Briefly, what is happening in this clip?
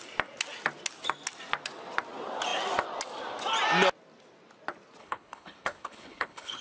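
Table tennis rally.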